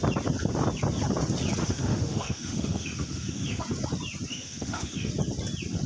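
A crowd of catfish churning and splashing at the surface of a concrete pond, a dense patter of small splashes that eases a little partway through. Over it come short, high, falling peeps repeated two or three times a second.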